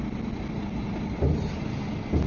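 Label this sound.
hooklift truck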